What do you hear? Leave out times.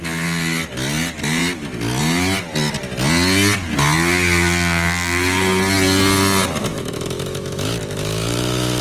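ATV (quad bike) engine being revved.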